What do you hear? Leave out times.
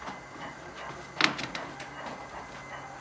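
Gauge 1 model steam locomotive with its passenger train rolling along the track, with irregular light clicks from the wheels and track and a low hum.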